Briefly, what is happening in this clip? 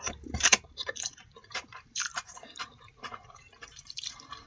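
Close-up wet chewing and mouth sounds of someone eating black bean sauce noodles (jajangmyeon): a steady scatter of small wet clicks and smacks.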